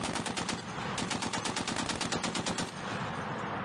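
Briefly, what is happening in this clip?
Several tripod-mounted M2 .50-calibre heavy machine guns firing bursts of rapid, evenly spaced shots, often overlapping, with a rolling echo between bursts.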